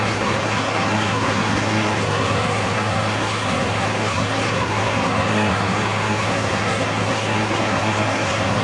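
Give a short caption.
Steady drone of a John Deere 8100 tractor's six-cylinder diesel engine working at even revs while mowing hay with a John Deere 946 discbine, heard from inside the cab.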